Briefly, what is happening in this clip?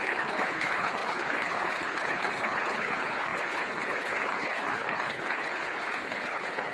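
Audience applauding steadily.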